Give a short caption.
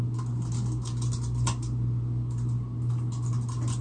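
Typing on a computer keyboard: quick runs of key clicks in flurries with short pauses, over a steady low hum.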